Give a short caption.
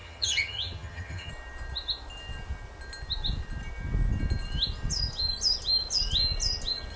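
Small birds singing and chirping outdoors.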